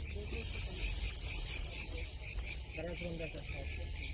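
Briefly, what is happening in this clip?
Crickets chirping in a steady, rhythmic chorus of high pulses.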